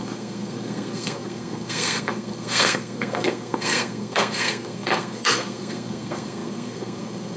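Leather lace being pulled through the finger holes of a leather baseball glove: a string of short rubbing swishes and a few sharp ticks between about one and a half and five and a half seconds in, over a faint steady hum.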